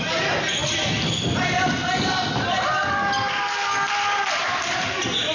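Basketball bouncing on a hardwood gym court during live play, under continuous overlapping calls and chatter from players and spectators.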